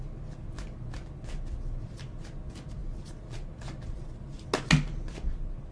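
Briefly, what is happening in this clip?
Tarot cards being shuffled and handled: a run of quick card clicks and flicks.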